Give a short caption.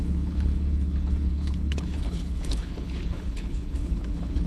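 Jeep Wrangler driving across rough grassland: a steady engine rumble with a few knocks and rattles from the bumpy ground.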